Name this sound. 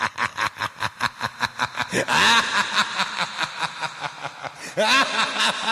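laughter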